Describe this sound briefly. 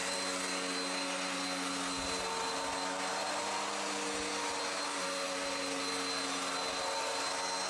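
Dirt Devil Endura Max bagless upright vacuum running steadily while it is pushed over carpet: a loud motor and airflow rush with a thin high whine, its pitch wavering slightly with the strokes.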